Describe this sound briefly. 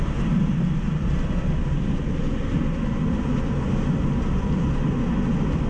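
Steady road, tyre and wind roar inside the cabin of a Tesla Model 3 at track speed (about 65–95 mph), with a faint whine from its rear electric motor.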